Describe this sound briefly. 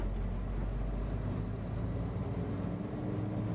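Semi truck's diesel engine running at low speed, heard from inside the cab.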